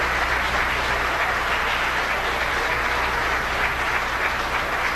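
A crowd of SpaceX employees at mission control applauding and cheering, a steady even clatter of many hands.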